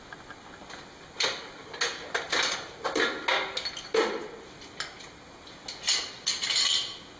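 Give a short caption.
Metal clamp ring being unlatched and lifted off the stainless steel body of a PIAB piFLOW vacuum conveyor.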